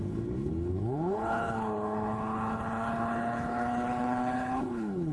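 Sport motorcycle engine heard from on the bike while riding: the revs climb over about a second, hold steady, then drop away near the end, with wind rush over the microphone.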